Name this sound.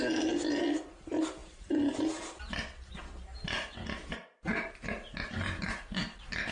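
pig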